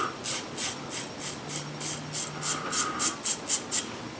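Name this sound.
safety razor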